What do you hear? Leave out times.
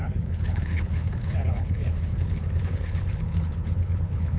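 Twin-engine wide-body jet airliner flying low overhead, its engines making a steady low rumble.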